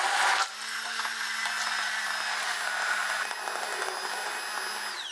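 Braun immersion hand blender running in a glass bowl, puréeing tofu and yogurt into a smooth cream. It starts a moment in, loudest for the first half-second, runs steadily for about four seconds, then winds down with a falling whine as it is switched off.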